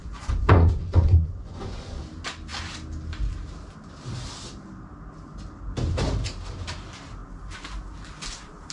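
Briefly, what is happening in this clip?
Wooden knocks and thuds of an OSB board being handled and set against a wall.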